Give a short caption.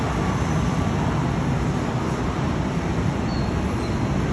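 Steady low rumble of a large cruise ship's machinery while it docks.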